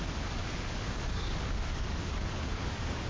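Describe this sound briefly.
Static hiss, like an old television between channels.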